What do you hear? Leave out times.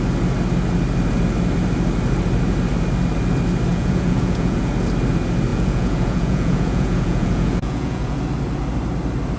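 Air conditioner outdoor unit running.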